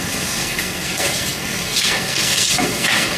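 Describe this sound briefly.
Classroom room tone.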